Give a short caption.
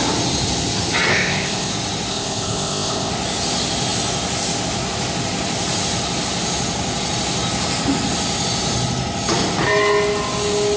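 Hydraulic coil loading car of a decoiler being driven along its rails by its motor and raised by its hydraulic cylinder: a steady machine hum from the drive and hydraulic pump, with a few clunks.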